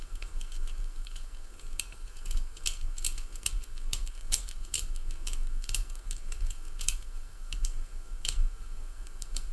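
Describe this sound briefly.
Number wheels of a cutaway Master Lock M176 four-digit combination padlock being rolled by thumb toward the right combination: a long run of small, irregular clicks.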